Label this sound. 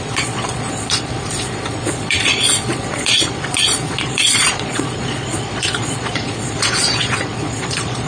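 fork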